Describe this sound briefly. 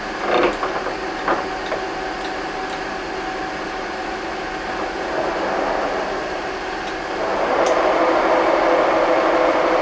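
A few clicks and a clunk as the manual lathe's levers are set.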